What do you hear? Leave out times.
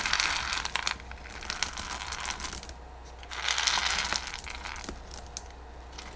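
LECA clay pebbles rattling as they are poured from a scoop into a small clear plastic mesh pot, in three pours.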